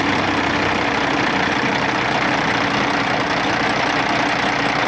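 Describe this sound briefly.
A truck engine running steadily and loudly.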